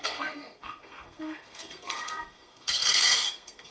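Dishes and silverware clinking and clattering, loudest in one brief clatter about three seconds in, with faint voices underneath.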